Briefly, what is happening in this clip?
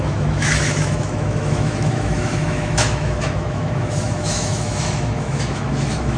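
A steady low mechanical hum.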